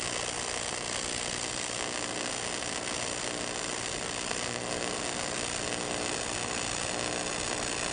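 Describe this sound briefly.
AC TIG welding arc from a Miller Syncrowave 250DX on 1/16-inch aluminum.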